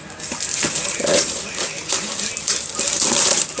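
Cardboard airsoft pistol box being handled and opened: rustling and scraping with scattered small clicks and knocks, busier in the second half.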